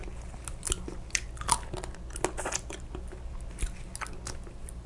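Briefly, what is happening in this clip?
Close-miked eating of spicy marinated raw crab: biting, crunching and wet chewing on sauced crab pieces, a steady run of many short crackly crunches with a few louder bites.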